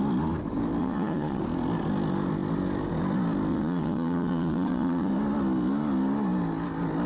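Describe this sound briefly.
Enduro dirt bike engine idling steadily.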